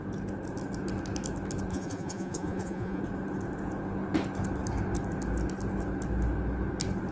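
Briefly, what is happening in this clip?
Typing on a 2014 MacBook Pro's keyboard: runs of quick key clicks as the keys are tried one after another along the rows, testing them after the keyboard repair.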